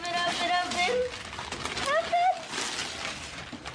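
A long, drawn-out exclaimed 'ohh' that ends about a second in, then a short rising vocal sound about two seconds in, over wrapping paper crinkling and tearing as a gift box is unwrapped.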